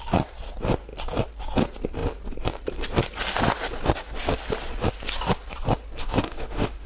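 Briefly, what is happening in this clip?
A person biting and chewing ice, with rapid, repeated crunches close to the microphone.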